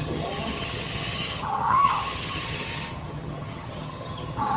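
Steady high insect chirring, with a bird giving a short rising-and-falling call twice, about two seconds in and again at the end. These are the bird's alarm calls at a cobra on the ground.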